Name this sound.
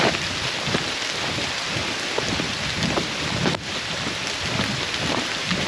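forest ambience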